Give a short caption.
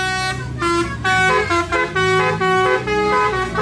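Bus telolet basuri multi-tone air horn, sounded through twelve roof-mounted trumpets, playing a long run of quickly changing notes in a tune.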